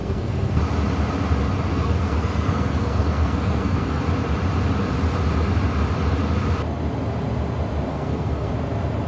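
Steady jet aircraft noise on an airfield ramp: a low rumble under a hiss, with a whine that drops away about six and a half seconds in. The sound cuts out for an instant just before the end.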